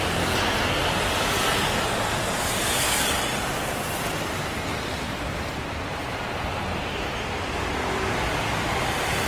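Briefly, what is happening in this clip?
City street traffic: a steady hum of cars passing on a multi-lane avenue.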